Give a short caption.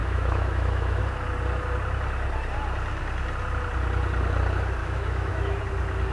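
An engine running steadily at low revs, a constant low hum.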